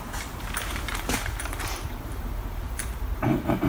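Footsteps and clothing rustle on a hard terrazzo floor, with a sharp click about three seconds in and a brief, louder muffled sound near the end.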